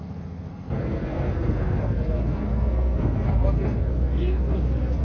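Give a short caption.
Canal passenger boat's engine running steadily, heard from inside the canopied cabin.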